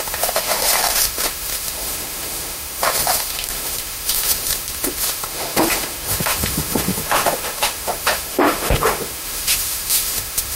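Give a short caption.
Hands unwrapping a box of 2018 Donruss baseball cards and tearing open its foil card packs: scattered crinkling, rustling and tearing of plastic wrap and pack foil.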